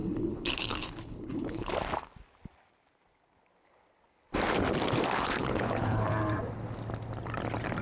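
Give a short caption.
Underwater recording from a suction-cup DTAG on a humpback whale: low rumbling water noise with a rushing sound.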